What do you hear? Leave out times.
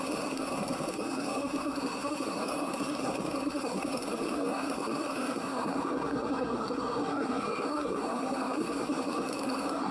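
Milling machine running with a long end mill side-cutting a brass block: a steady mechanical running sound with several steady tones.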